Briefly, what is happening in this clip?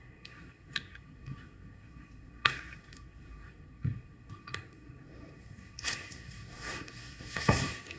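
Metal spoon stirring and scraping a gritty paste of crumbs and chocolate spread on a ceramic plate.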